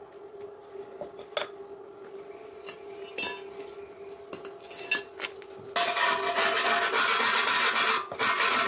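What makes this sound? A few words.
MIG welder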